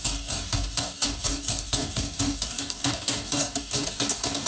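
A spatula or spoon clicking and scraping against a pot in quick, regular strokes, about six a second, while stirring semolina pudding, over a steady low hum.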